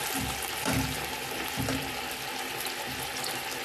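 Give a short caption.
Chicken pieces frying with a steady sizzling hiss in the fat they are giving off, in a nonstick pan. A metal fork clinks and scrapes against the pan several times as the pieces are turned.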